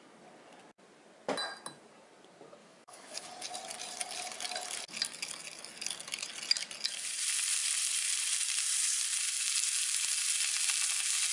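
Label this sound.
frying meat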